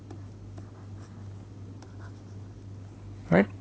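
Stylus scratching and tapping lightly on a pen tablet while handwriting, a scatter of faint ticks over a steady low hum.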